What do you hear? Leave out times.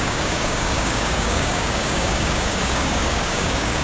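Floodwater pouring over a concrete weir into churning white water: a loud, steady rush of falling water.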